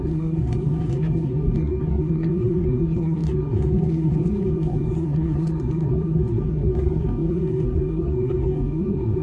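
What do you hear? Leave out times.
Steady drone inside an Airbus A319's passenger cabin, from the idling engines and air conditioning: a low rumble with several constant hum tones.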